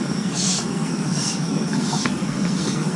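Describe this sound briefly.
Gentle water sloshing and lapping around a float tube, under a faint steady high tone.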